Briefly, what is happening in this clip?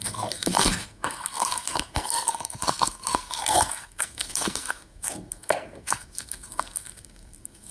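Glossy gold slime being squeezed and folded by hand, giving sticky clicks and pops.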